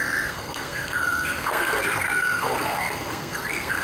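A hooked fish splashing and thrashing in shallow creek water as it is hauled out on the line, loudest about one and a half seconds in.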